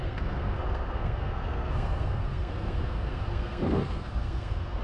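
Steady wind rush and rumble on the microphone of a bicycle riding along a paved bike path.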